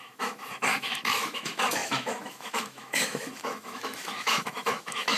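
Dog panting right up against the microphone, short noisy breaths coming irregularly two or three a second.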